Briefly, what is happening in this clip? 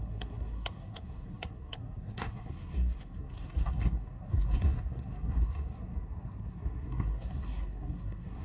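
Inside a slowly moving car: a steady low rumble of engine and tyres.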